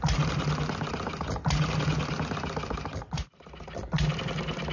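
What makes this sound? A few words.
stationary engine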